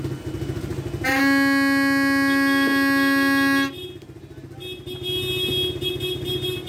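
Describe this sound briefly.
A motorcycle engine idling with a fast, even putter.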